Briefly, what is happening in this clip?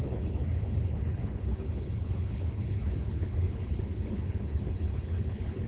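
A heavy mixed freight train's tank cars, covered hoppers and autorack rolling steadily past on the track: a continuous low rumble of steel wheels on rail.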